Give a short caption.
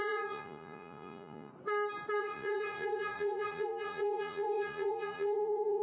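Ship's horn sounding.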